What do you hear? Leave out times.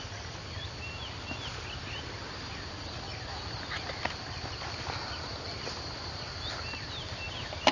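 Rural outdoor ambience: a steady high-pitched insect drone with many short bird chirps, and occasional sharp clicks and rustles.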